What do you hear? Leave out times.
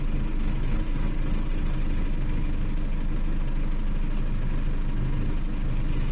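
An engine idling steadily, its pitch and level unchanged.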